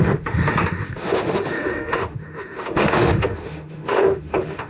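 Scotch Super 88 vinyl electrical tape being pulled off its roll and wrapped around a plug connection, in several noisy pulls. The longest and loudest comes about three seconds in, and a shorter one about a second later.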